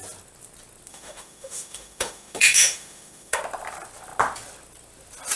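A Pumi dog moving around a cardboard box on a tiled floor: a series of sharp clicks and clatters of claws, box and tiles, the loudest about two and a half seconds in and a cluster near the end.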